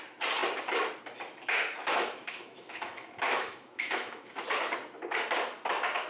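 Rummaging through makeup brushes and supplies while searching for a brush: a run of short rustles and clatters, about two a second.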